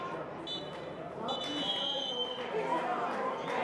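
Referee's whistle blown twice, a short blast about a second in and then a longer one of about a second, over voices and stadium noise. The sound cuts off suddenly near the end.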